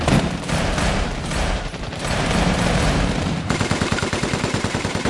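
War-film battle soundtrack: heavy automatic-weapons fire, dense and overlapping, settling into a steady rapid machine-gun burst about three and a half seconds in.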